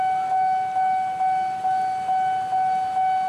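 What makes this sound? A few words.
crossing bell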